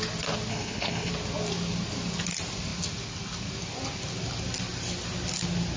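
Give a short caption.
Scattered sharp clicks of eating by hand and cutlery: a metal spoon and fork knocking on a plastic tray, and fresh leafy greens being picked off their stems.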